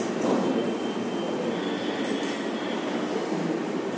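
Steady background noise of a lecture room, with a soft knock about half a second in.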